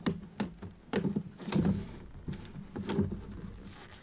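Rigid clear-plastic clamshell package being pried and cut open with a small knife: a run of irregular sharp cracks and knocks of stiff plastic, the loudest a little before halfway.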